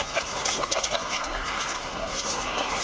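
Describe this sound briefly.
A large flock of caged laying hens clucking and calling together, a continuous overlapping chatter of many short calls, with scattered sharp clicks among them.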